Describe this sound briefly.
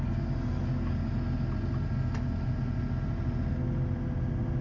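ASV RT-40 compact track loader's diesel engine running steadily under load as the machine travels, heard from inside the open cab.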